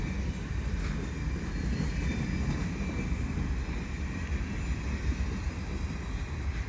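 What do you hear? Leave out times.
Freight cars of a Canadian Pacific mixed freight train rolling past close by, making a steady low rumble and clatter of steel wheels on the rails.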